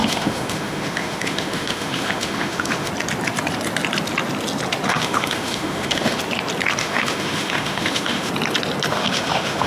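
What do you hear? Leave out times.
A dog eating chunks of wet food from a bowl: irregular chewing, with short clicks and smacks.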